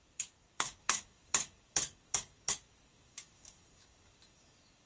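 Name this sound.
hammer on anvil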